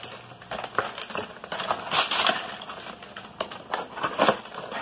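Plastic packaging crinkling and rustling in the hands, with scattered light clicks, as small bags of fan screws are handled. The loudest rustle comes about two seconds in.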